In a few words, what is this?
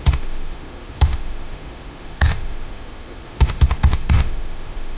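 plastic, keyboard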